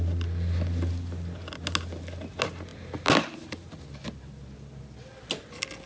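Metal upholstery staples being pried out of a recliner's OSB frame with a flat screwdriver: a series of sharp clicks and snaps, the loudest about three seconds in. A low hum underneath stops at about the same moment.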